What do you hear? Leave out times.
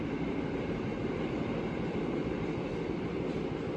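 Inside an R188 subway car in motion: a steady rumble of the wheels and running gear on the rails.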